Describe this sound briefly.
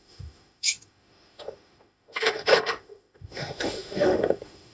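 Hand work on a manual transmission's shifter housing.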